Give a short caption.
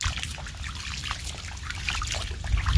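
Puddle water splashing and sloshing as a radio-controlled truck is dunked and swished in it by hand, with water dripping and trickling off its wheels.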